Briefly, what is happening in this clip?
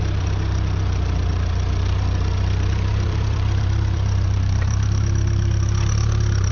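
1952 Ferguson TED20's 2.1-litre four-cylinder TVO engine running steadily under load as the tractor pulls a two-furrow mounted plough through the soil.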